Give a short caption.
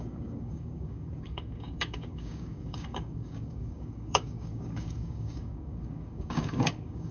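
New spark plug wires being handled and their boots pushed onto the spark plugs of an 8.1 Vortec V8: light rustling and a few sharp clicks.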